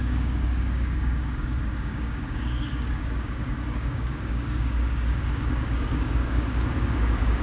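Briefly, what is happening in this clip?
Steady low rumble throughout.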